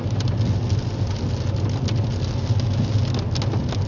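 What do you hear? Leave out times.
Steady low road rumble heard inside a moving car on a wet road, with rain hissing and drops ticking on the roof and windshield.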